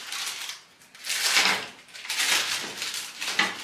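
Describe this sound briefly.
Knife sawing through the edge of a chilled wafer-sheet cake layered with chocolate and walnut, the crisp wafer crunching with each stroke.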